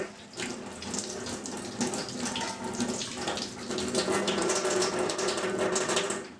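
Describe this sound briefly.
Water running from a kitchen tap and splashing over hands into a steel sink, dropping out briefly a few times.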